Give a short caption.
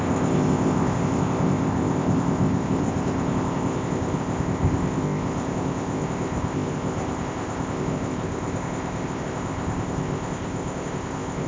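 Steady low rumble of distant city traffic and machinery hum, with a faint steady high-pitched tone above it and no distinct events.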